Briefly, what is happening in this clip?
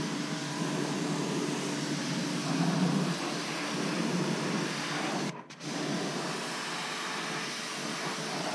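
Pressure washer running, its 40-degree fan nozzle spraying water hard onto a steel excavator attachment: a loud, steady hiss of spray over the pump's hum.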